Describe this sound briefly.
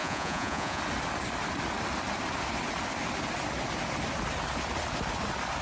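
Strong wind buffeting the microphone over choppy surf, small waves breaking and washing up a sandy beach: a steady rushing noise with a heavy, gusty rumble underneath.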